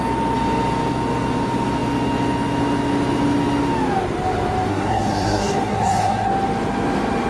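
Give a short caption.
Inside a 1994 TMC RTS transit bus with a Detroit Diesel Series 50 engine and Allison VR-731 automatic transmission: steady engine and road noise.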